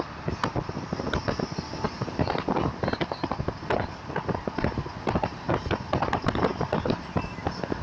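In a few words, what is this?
car interior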